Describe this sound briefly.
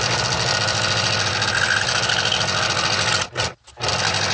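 Scroll saw running steadily, its fine blade cutting through thin, fairly soft wood, with a steady low hum.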